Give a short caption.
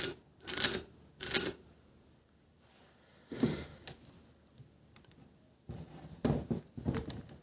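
Handling noise from hands working loose wires and a small capacitor box.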